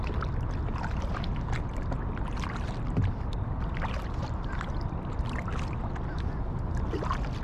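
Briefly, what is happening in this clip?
Kayak paddling: paddle blades dipping and water splashing and dripping in many small irregular splashes.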